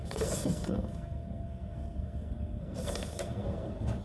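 Wooden drawer being moved by hand, making two brief scraping, creaking slides with small knocks: one about half a second in and another near the three-second mark.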